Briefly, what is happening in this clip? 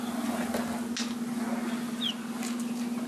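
Small chicken's feet scratching and rustling on sheets of paper.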